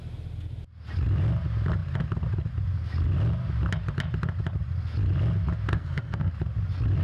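Bentley Continental GT V8's twin-turbo 4.0-litre V8 revved at a standstill through an active-valve sport exhaust with the valves open in Sport mode. After a brief dip about half a second in it runs loud and deep, with repeated crackles and pops from the exhaust.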